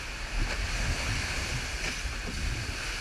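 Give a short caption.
Sailing trimaran under way at sea: rushing water along the hulls with wind buffeting the microphone in a steady low rumble.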